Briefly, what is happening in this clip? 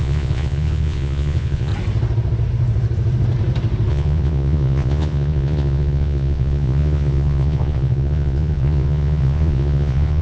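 Polaris RZR side-by-side's engine running at a steady pace as it drives along a dirt trail, a low, even drone heard from the cab with a few faint knocks.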